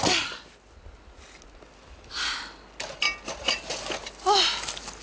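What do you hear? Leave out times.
Camping bags and gear being handled.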